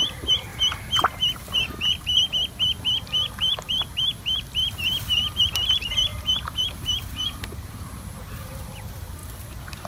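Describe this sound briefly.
Ducklings peeping.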